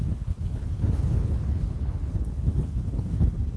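Strong wind buffeting the microphone: a loud, uneven low rumble that gets a little louder about half a second in.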